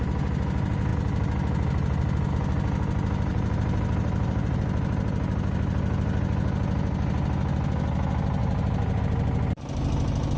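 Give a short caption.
Wooden motorboat's engine running steadily under way.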